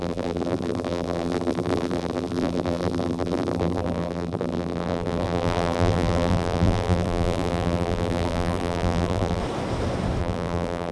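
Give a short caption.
Rough surf churning and breaking, with wind buffeting the microphone.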